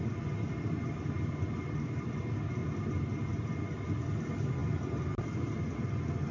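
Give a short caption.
A steady mechanical hum with an airy rush and a faint, steady high-pitched tone, unchanging throughout.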